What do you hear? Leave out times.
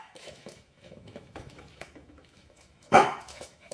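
Corgi puppy barking.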